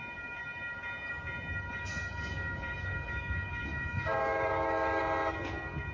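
Amtrak Capitol Corridor train's horn on the leading cab car, one chord blast of several notes at once, lasting just over a second about two-thirds of the way in, over the low rumble of the approaching train.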